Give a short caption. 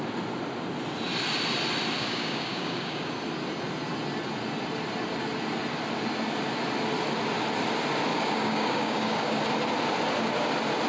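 São Paulo Metro Line 1 train pulling out of an underground station.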